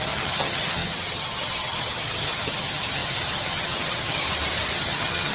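Water rushing down a log flume channel under the boat: a loud, steady hiss, with a low rumble and one short knock about half a second in.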